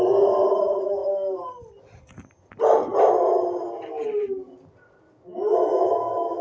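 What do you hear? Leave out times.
A dog howling.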